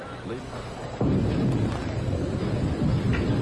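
A bowling ball striking the pins about a second in: a sudden crash as the pins scatter and clatter, dying away over the next couple of seconds.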